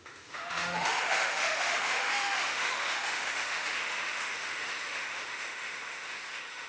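Audience applauding and cheering, breaking out suddenly about half a second in, then slowly fading away.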